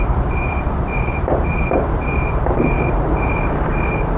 Emerald Dove Dr, Santa Clarita, CA, USA - 4th of July ambience
Several minutes of firework ambience from afar. A few closely explosions, but most softly in the distance.